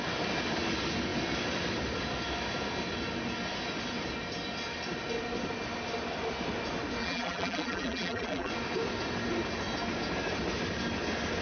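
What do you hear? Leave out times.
Union Pacific manifest freight train's cars rolling steadily past, with a few brief high squeaks from the wheels.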